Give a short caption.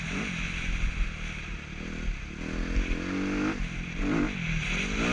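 Motocross bike engine ridden hard, its pitch climbing and dropping back again and again, with wind rushing over the microphone and a few sharp knocks.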